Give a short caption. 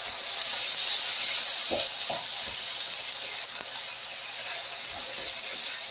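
Vegetables tipped into hot oil in a wok, sizzling at once and going on frying, slowly dying down, while a spatula stirs them with a few knocks and scrapes against the wok.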